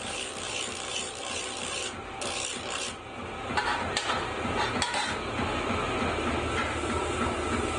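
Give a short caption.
Metal lathe running while its cutting tool turns down a steel shaft: a steady machining noise with a faint high whine.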